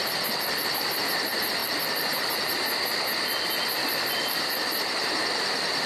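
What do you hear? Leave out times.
Steady evening chorus of crickets and other night insects, unbroken, with trills at several pitches and a fast high-pitched pulsing over them.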